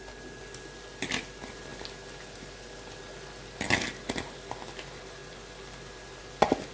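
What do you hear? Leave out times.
Mashed boiled potatoes going into a nonstick pan of onions frying on a low flame: a faint steady sizzle, broken by half a dozen short knocks and clatters of a steel bowl and utensils against the pan.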